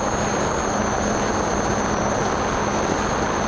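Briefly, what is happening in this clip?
Onboard sound of a Skyhunter FPV plane in flight: steady wind rush over the airframe with its electric motor and propeller running, a constant low hum under a high whine that wavers slightly.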